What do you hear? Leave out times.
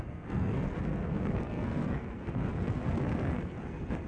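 Wind buffeting the microphone of a fast-moving action camera on a gravel road, a heavy rumble that swells and eases, with many small knocks and crackles from the rough ride.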